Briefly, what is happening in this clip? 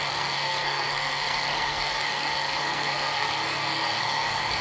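Simulated Detroit Diesel 3-71 two-stroke diesel engine sound from a Lego model engine, running steadily at an even speed with no revving.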